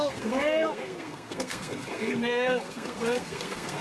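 About four short shouted calls from human voices, their pitch rising and falling, with water splashing and a few sharp knocks between them.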